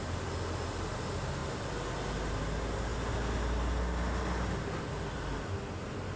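Heavy vehicle engine running with a low rumble that grows louder about halfway through and then eases, over a steady noisy hiss.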